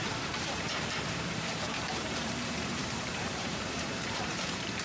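Shrimp cakes deep-frying in a large wok of hot oil, a steady sizzle, with a few sharp clinks of the wire strainer against the wok.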